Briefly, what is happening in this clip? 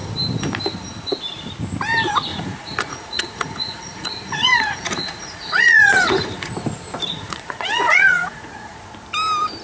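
Several young kittens meowing over and over, high thin calls that rise and fall in pitch, often overlapping one another.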